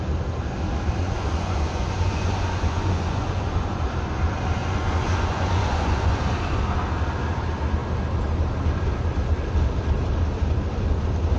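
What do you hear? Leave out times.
Steady low rumble and road noise inside a vehicle cruising at highway speed: engine and tyres on asphalt.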